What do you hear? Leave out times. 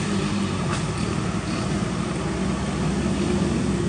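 Motor vehicles passing on a road.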